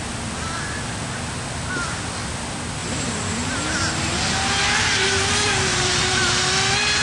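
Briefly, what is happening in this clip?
Atomik Barbwire RC speedboat's motor whining as it races across the water.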